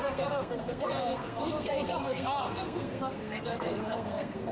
On the first sunny sunday of this year, people are lazying with great well-being on the bars terraces.